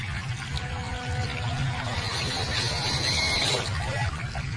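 Shallow, fast-flowing river water rushing and splashing around a small RC crawler wading through it, the hiss of the water swelling louder about two seconds in for a second or two.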